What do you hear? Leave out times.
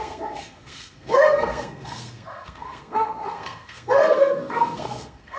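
Several domestic dogs barking in irregular bursts.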